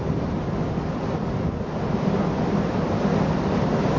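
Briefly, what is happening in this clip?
Wind buffeting the microphone over rough open sea, with a steady low engine hum from a ship.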